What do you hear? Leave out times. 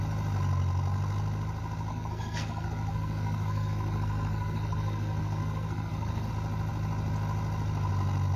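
Diesel engines of a JCB backhoe loader and tractors running steadily while the backhoe digs soil and loads a tractor trolley.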